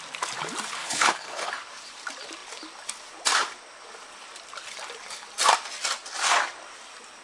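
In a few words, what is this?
shovel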